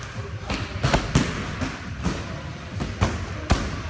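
Kicks and strikes landing on padded kick shields: about seven sharp thuds at uneven intervals, from more than one pair training at once.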